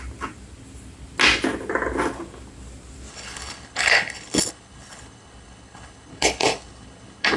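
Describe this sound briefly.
Plastic toy cutlery (spoons, forks and knives) clicking and tapping as the pieces are handled and set down one by one on a table.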